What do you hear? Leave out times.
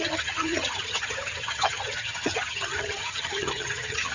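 Steady rushing of running water in a rice-field irrigation channel.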